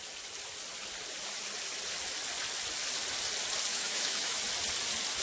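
Water from a hillside spring falling in thin streams and drips off a rock overhang and splashing below, a steady rush that grows gradually louder.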